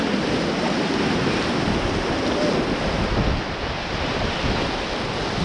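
Steady rush of fast river whitewater churning around an inflatable raft, with wind buffeting the microphone.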